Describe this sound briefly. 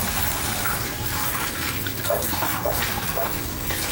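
Water running and splashing.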